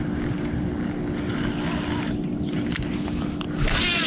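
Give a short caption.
Baitcasting reel being cast: a sharp click.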